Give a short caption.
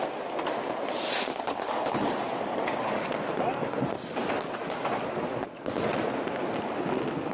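Fireworks and firecrackers going off without pause: a dense, continuous crackle of pops with many sharp, loud bangs standing out.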